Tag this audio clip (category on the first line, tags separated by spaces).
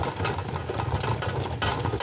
Sound effects > Objects / House appliances
bubble hiss hot ringing Soup steam